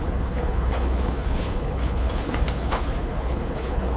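A loud, steady low rumble with a hiss over it, with a few faint ticks in the second half.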